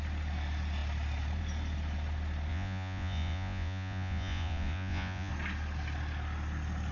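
Hyundai mini excavator's diesel engine running steadily as the machine crawls forward, with a few light knocks about five seconds in.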